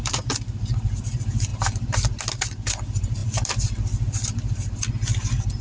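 Tarot cards being shuffled and handled, giving irregular sharp clicks and flicks. Under them runs the steady low rumble of a car's engine idling.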